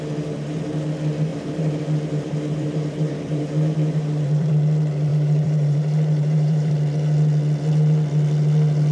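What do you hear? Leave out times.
Ferrari FXX K EVO's V12 engine idling steadily in a garage.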